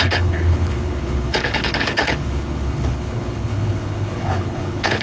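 Sewing machine stitching in three short bursts of rapid, even clicking, about two seconds apart, over a low motor hum that stops about halfway through.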